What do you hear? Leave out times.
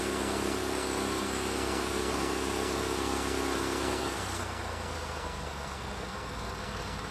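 Norwood LumberPro HD36 portable band sawmill running steadily as its gas engine drives the band blade through a log.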